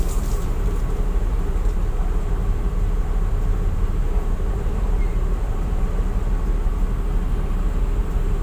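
Steady low rumble of a container ship underway in rough seas, heard from behind the bridge windows, with a brief higher hiss near the start.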